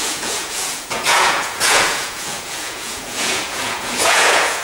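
Cloth rag rubbed hard across planed wooden wall boards, working a wood finish into the grain: a few long scrubbing strokes, the loudest near the end.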